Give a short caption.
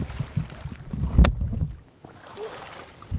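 Water splashing and the camera being jostled as a person falls into a shallow boggy pool.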